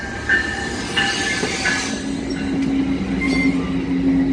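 EXO bilevel commuter train rolling into the station as it slows to stop. Its wheels squeal several times in short, high-pitched squeals during the first two seconds over a steady rumble. From about two seconds in, a steady low hum sets in as the coaches pass.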